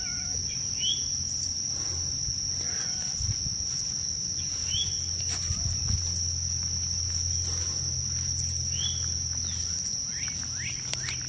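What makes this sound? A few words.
insects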